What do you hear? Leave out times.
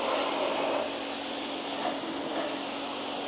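Pressure washer running, a steady motor hum under the hiss of the water and foam spray.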